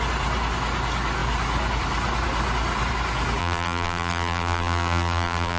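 Fire truck engine idling with a steady low running sound.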